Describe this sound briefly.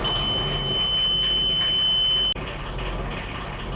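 Newly installed Vetus marine diesel engine running steadily.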